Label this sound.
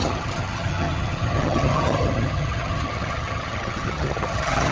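diesel engine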